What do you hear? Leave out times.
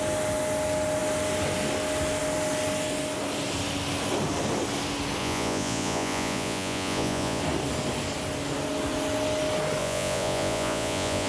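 Pressure washer running, its jet rinsing citrus pre-wash off a car's paintwork: a steady hiss of spray over a steady motor hum.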